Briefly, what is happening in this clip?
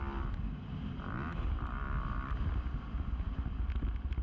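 Dirt bike engine on a motocross track, revving hard and backing off again and again as the throttle opens and closes, with pitch sweeps as it winds up, over a steady low rumble.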